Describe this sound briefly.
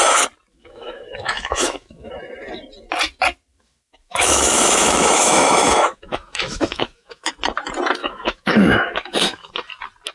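A person slurping ramen noodles and chewing, with several slurps.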